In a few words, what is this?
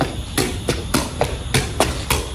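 takraw ball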